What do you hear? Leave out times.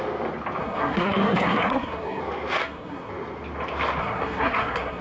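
Scattered metal clicks, knocks and rattles from a stripped Suzuki Bandit 1200 frame being handled and swung round on a rotating motorcycle lift stand.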